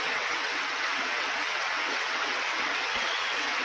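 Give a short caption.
Large audience applauding steadily and evenly.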